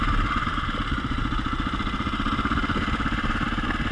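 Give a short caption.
KTM EXC enduro motorcycle's single-cylinder engine running steadily at low speed.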